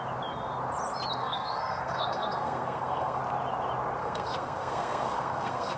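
Small birds chirping and whistling over a steady hiss with a low hum, the birds mostly in the first half; the sound cuts off abruptly near the end.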